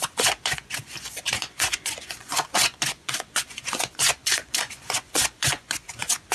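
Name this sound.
playing cards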